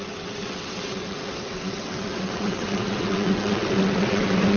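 Passing motorboat's engine running, a steady drone that grows louder as the boat approaches.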